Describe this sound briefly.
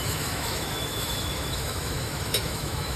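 Steady low rumble of street traffic.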